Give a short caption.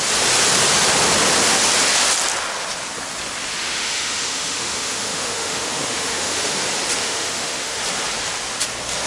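Small sea waves breaking and washing up over a pebble beach.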